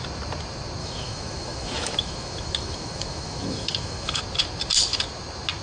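Scattered light metal clicks and clinks as a drum-brake star-wheel adjuster is handled and fitted between parking brake shoes, with one louder click about four and a half seconds in.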